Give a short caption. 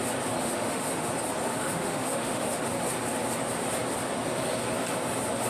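Steady fan hum of the truck's ventilation and cooling equipment.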